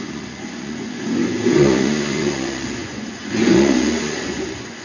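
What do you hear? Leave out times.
Nissan 370Z V6 with long-tube headers and a 3-inch single exhaust idling just after starting.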